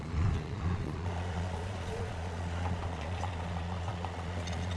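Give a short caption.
Heavy diesel engine of road-building machinery running steadily under load.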